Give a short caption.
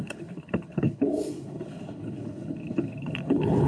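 Mountain bike riding on a trail: scattered clicks and rattles from the bike over a low rumble.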